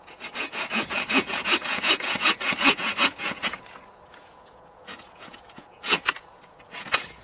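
Agawa Boreal21 folding bow saw cutting through a dead fallen branch: about three seconds of fast, even back-and-forth strokes, then a pause with light scraping and two separate sharp strokes near the end as the cut goes through.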